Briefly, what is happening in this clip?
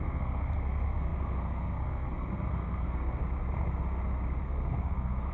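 Ford 3000 farm tractor engine running steadily.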